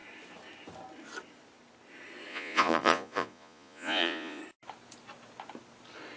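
Workshop handling noises after the lathe has stopped: a few sharp clicks and knocks of hard objects about two and a half seconds in, a short rustle just after, then a few small faint clicks over a low hum.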